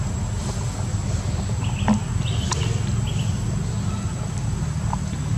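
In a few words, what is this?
animal calls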